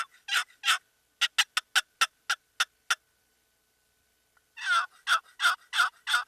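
Wooden turkey box call, its paddle slid across the box to imitate a turkey: three drawn-out notes, a quick run of about nine short clucks, then after a pause a series of about seven yelps.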